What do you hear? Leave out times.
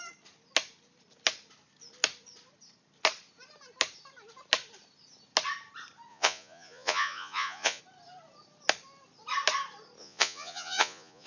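Machete chopping bamboo.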